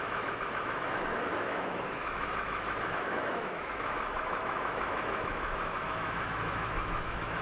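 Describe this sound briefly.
Ford Powerstroke diesel engine starting up and running steadily.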